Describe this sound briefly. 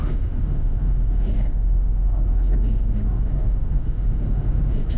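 Steady low rumble of a moving coach bus, heard from inside the cabin, with indistinct voices over it.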